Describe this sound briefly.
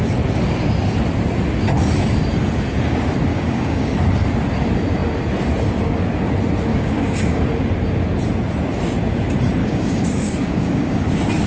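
Autorack freight cars rolling slowly past close by: a steady rumble of steel wheels on the rails, with a few sharp clicks and some wheel squeal.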